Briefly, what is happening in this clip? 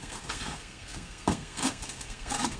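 Steel parts of an egg-laying concrete block machine clanking and knocking together as a heavy box is forced into the frame, a tight fit because of the paint.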